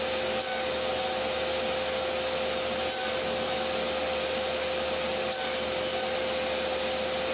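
Mini table saw running with a steady whine, its blade cutting through the wood in several short passes, about every two to three seconds, as the crosscut sled is pushed through. The blade is set low to cut the shallower face of a tenon.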